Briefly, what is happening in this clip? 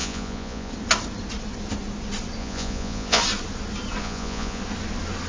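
A steel spatula scraping and clicking against a steel flat-top griddle in short, irregular strokes, about eight sharp ones, over a low steady sizzle of an egg pancake frying.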